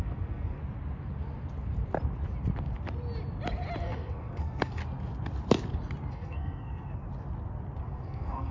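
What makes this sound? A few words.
wind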